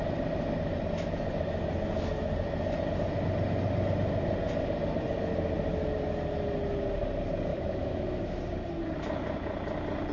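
Mercedes-Benz Citaro G articulated bus's Daimler OM 457 hLA straight-six diesel running steadily, a low even drone, with a faint whine that slowly falls in pitch through the second half.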